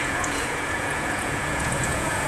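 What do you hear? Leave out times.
Flour-coated chicken pieces deep-frying in cooking oil at medium heat.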